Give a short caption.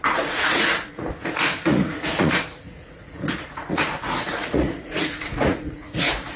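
A run of irregular knocks, rustles and clatters from a door and a window being handled and someone moving about the room, over a faint steady hum.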